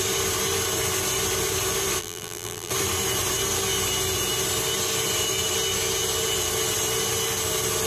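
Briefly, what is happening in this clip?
KitchenAid Ultra Power stand mixer running steadily, its wire whip beating cream cheese cupcake batter in a steel bowl.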